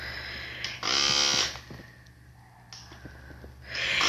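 Small electric motor of a Graco battery-powered nasal aspirator buzzing, once for under a second about a second in and again starting at the very end, as it suctions mucus from a congested child's nose.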